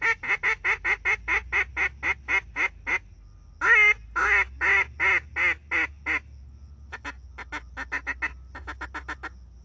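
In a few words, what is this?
duck call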